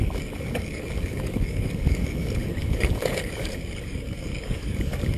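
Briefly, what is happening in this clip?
Wind buffeting the microphone of a chest-mounted action camera during a fast bicycle ride, over a steady, uneven low rumble from tyres and frame on a bumpy dirt trail.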